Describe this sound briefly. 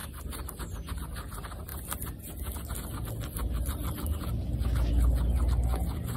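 Guinea pigs chewing fresh grass close to the microphone: rapid, fine crunching clicks.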